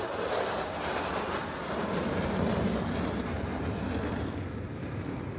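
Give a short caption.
Four USAF Thunderbirds F-16 Fighting Falcon jets flying a 360-degree turn in afterburner.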